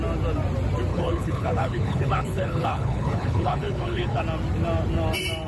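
Voices talking over a low, steady engine rumble, with one short sharp noise about five seconds in.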